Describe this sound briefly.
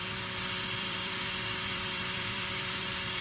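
Atlas Copco ZT37 two-stage oil-free rotary screw air compressor running loaded, with its elements hot and the intercooler under pressure. A steady low hum of a few even tones sits under a strong, airy high-pitched hiss, unchanging and with no cycling.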